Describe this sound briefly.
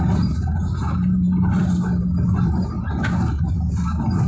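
Moving city bus heard from inside the cabin: engine and road noise as a steady low drone, with a hum that comes and goes and a few short rattling clicks.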